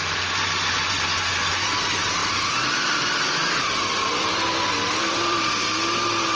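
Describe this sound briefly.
Race boat's engine running steadily at low speed under a constant hiss, heard from on board.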